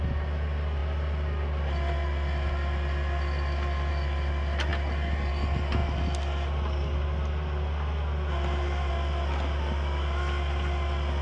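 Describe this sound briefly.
Compact excavator's diesel engine running steadily under load, driving a hydraulic R-Top stump drill that bores into a tree stump, with a wavering whine over the steady engine hum. A few sharp clicks now and then.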